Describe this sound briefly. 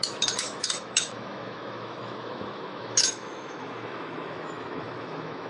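A spoon and bowls clinking.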